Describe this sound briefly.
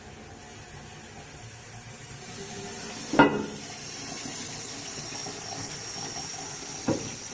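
Water running into a low-level toilet cistern as it refills, with a steady hiss.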